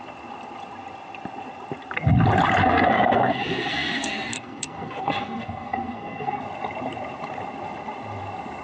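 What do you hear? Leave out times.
Scuba regulator breathing heard underwater.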